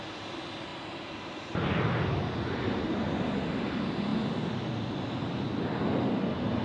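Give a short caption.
Jet airliner engines: a Boeing 767-400ER's engines run steadily with a faint whine as it rolls along the runway.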